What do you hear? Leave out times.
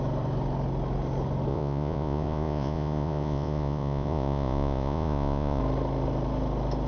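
Linhai Big Horn 400 UTV engine running steadily while the machine is driven at an even, modest pace.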